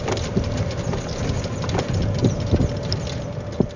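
Golf cart driving along a cart path: a steady motor whine, with irregular knocks and clinks from the golf clubs rattling in the bags on the back.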